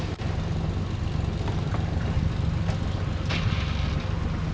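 Boat's outboard motor running steadily, a low drone heard from inside the wooden cabin, with a few light knocks over it.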